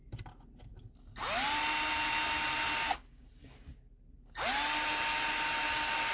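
Electric drill drilling the tuner holes in a guitar headstock: the motor spins up with a rising whine and then holds a steady pitch, in three short runs, the last one brief near the end.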